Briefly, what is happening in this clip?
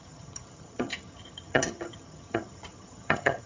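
Pliers crimping the metal tabs of a tin-can armour scale down onto felt.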